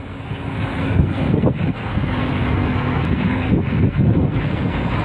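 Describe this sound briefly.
Wind rushing over the microphone at an open bus window while the bus drives, with its engine and tyre noise underneath.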